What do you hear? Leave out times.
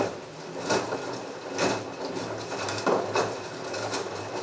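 LG front-loading washing machine drum turning during the soak stage of a wash. Wet clothes tumble and water sloshes, with irregular thuds and splashes over a steady motor hum.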